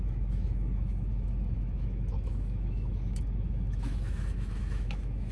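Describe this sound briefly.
Steady low hum of a parked car idling, heard from inside the cabin, with faint chewing and mouth sounds on top.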